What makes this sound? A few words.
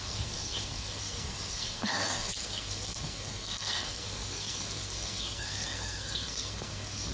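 outdoor ambience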